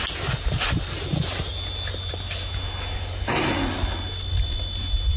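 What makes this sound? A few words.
sack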